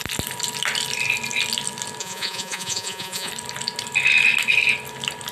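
Chopped cashews, almonds and pistachios frying in hot ghee in a small tadka pan: a steady sizzle with quick crackling pops. It swells louder for about a second near the end, then cuts off suddenly.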